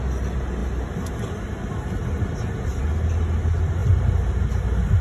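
Steady low rumble of a car's road and engine noise, heard inside the cabin as it drives slowly.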